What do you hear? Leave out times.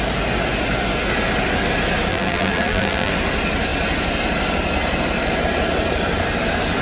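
Steady, loud engine-room machinery drone of running diesel engines and ventilation on a ship.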